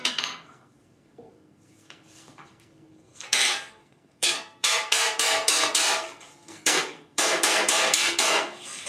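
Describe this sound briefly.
Ball-peen hammer tapping rapidly on the folded corner of a sheet-steel door laid on an anvil, in bursts with short pauses, dressing the mangled corners where the bent edges cross into a rounded edge.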